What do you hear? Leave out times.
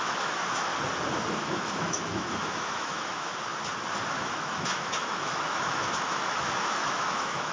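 Heavy rain and hail in a steady downpour on roofs and yard, with frequent sharp ticks of individual impacts.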